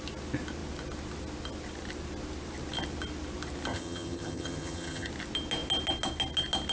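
A spoon clinking against a small glass jar of melted crayon wax: a few faint clinks while stirring, then a quick run of taps on the jar, about seven a second, with a ringing glassy note, near the end.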